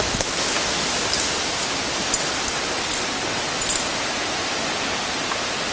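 Steady hiss of outdoor woodland ambience picked up by a camcorder microphone, with a few faint ticks scattered through it.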